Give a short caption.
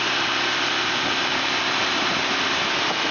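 Yamaha 130 hp four-stroke outboard driving a planing boat.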